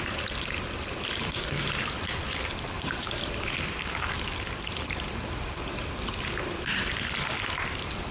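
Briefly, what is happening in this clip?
Wooden chopsticks stirring and lifting saucy jjamppong noodles in a bowl.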